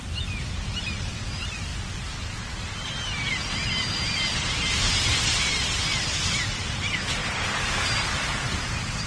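Ocean surf washing against the foot of the sea cliffs, with a steady low rumble and a hiss that swells around the middle. Seabirds call over it in short chirps, several times throughout.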